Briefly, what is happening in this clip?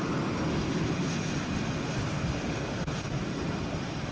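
F/A-18 jet engines running.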